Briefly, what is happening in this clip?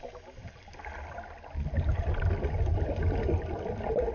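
Muffled underwater water noise heard through a camera housing as a spearfisher swims with fins.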